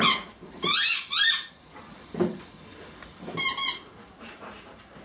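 A squeaky dog toy squeezed in short, high-pitched squeals: once near the start, twice in quick succession about a second in, and once more near the four-second mark.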